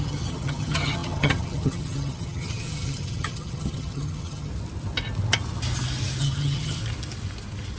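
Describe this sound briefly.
Burger patties and egg frying on a flat steel griddle, a steady sizzle with sharp clicks and scrapes of a metal spatula on the plate.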